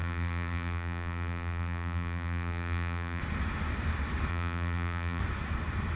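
Steady wind noise on the microphone during flight, a low rumble with a hiss above it and no clear events.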